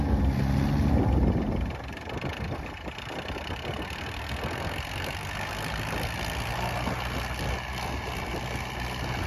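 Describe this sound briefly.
Three-cylinder diesel tractor engines straining under full load in a tractor tug-of-war.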